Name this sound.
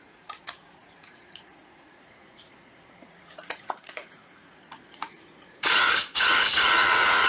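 rotary hammer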